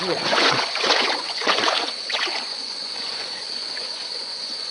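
Water splashing and sloshing as hands work in a shallow stream, dying away about two and a half seconds in. Night insects keep up a steady, high chirring throughout.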